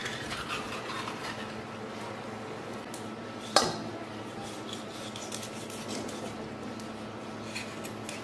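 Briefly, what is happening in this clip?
Kitchen knife scraping and cutting a whole sturgeon on a plastic cutting board, with many small clicks and scrapes of the blade.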